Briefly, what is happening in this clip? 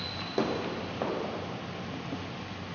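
Table tennis rally.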